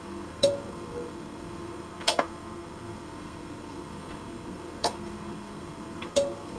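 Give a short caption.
Sencore LC102 capacitor-inductor analyzer clicking as its test button is pressed and its internal relay switches.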